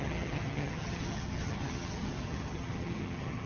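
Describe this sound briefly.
Road traffic passing close by, cars, trucks and motorbikes, as a heavy low rumble.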